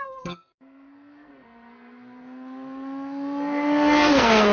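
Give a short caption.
A car driving past at speed.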